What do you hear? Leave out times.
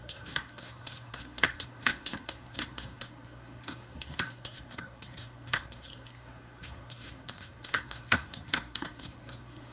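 Vegetable peeler scraping strips of skin off a raw butternut squash.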